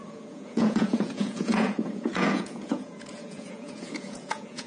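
Plastic and metal parts of a disassembled hot air gun knocking and rattling as its motor and heating-element assembly is handled, with several sharp knocks in the first three seconds and lighter clicks after.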